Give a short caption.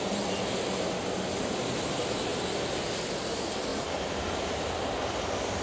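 Steady, even din of a busy exhibition hall, with electric RC drift cars running and sliding on the smooth track.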